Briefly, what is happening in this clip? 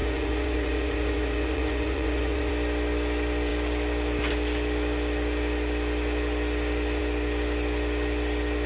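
Steady hum of the shaker vibrating the silicone oil bath at 60 Hz, with a few faint ticks.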